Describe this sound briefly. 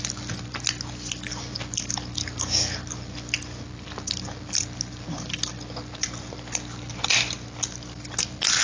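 A person biting and chewing crisp fried food close to the microphone.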